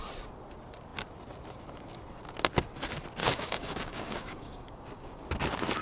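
A plastic tarp crinkling and rustling as cord is pulled and wound around a wooden pole to lash it down, with scattered brief scrapes and ticks, busier from about two and a half seconds in.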